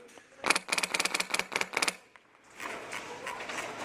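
Airsoft rifle firing one rapid full-auto burst of sharp clicking shots, about a second and a half long, starting about half a second in.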